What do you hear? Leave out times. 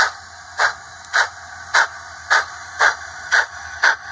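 DCC sound decoder in a Hornby OO model steam locomotive, playing steam exhaust chuffs through its speaker as the locomotive pulls away and gathers speed.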